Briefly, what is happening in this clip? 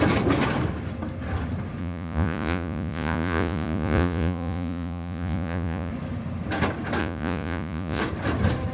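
JCB crawler excavator's diesel engine running steadily under load while its bucket digs into a loose shale rock face, with repeated knocks and clatter of rock and stone tumbling down.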